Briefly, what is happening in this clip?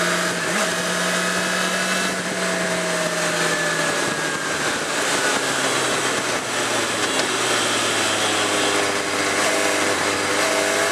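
Suzuki GSX650F's inline-four engine running under way, heard from on board over steady wind rush.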